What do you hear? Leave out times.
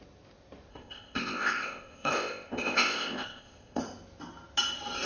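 Metal spoon scraping round a pressure cooker while stirring broken wheat (daliya) as it roasts on low heat.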